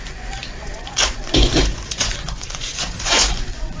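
A trading-card pack wrapper being torn open and crinkled by hand, in a few short rustling bursts, the loudest about one and a half seconds in and again near the end.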